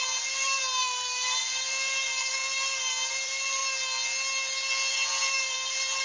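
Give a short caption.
Dremel rotary tool running at high speed with a small bit carving into a wooden ear piece: a steady high whine from the motor.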